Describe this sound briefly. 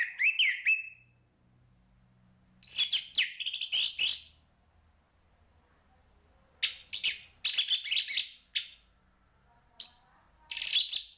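Orange-headed thrush singing.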